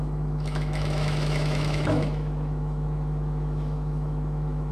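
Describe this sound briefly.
Industrial lockstitch sewing machine stitching a blouse seam in two short runs.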